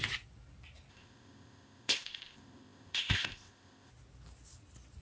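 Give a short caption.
Handling sounds of crochet work.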